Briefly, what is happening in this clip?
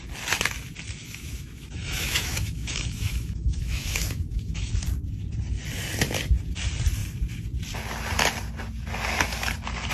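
Dry floral foam blocks crushed and crumbled by hand: crisp crunching and crackling that comes in irregular squeezes, with short pauses between them.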